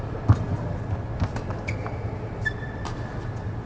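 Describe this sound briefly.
Badminton rally: about half a dozen sharp racket hits on the shuttlecock, with short squeaks of court shoes on the mat between them.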